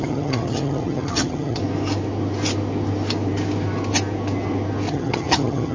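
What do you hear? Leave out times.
A butcher's knife cutting and scraping meat away from lamb rib bones: a run of short, irregular ticks and scrapes. A steady low hum runs underneath.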